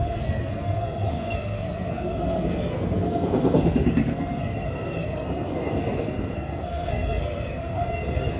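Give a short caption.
Freight train of autorack cars rolling past: a steady rumble of steel wheels on the rails, with short high wheel squeals again and again.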